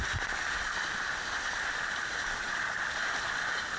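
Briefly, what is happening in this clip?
Wind rumbling and buffeting on the camera microphone over the steady rush of a kiteboard planing across choppy sea water.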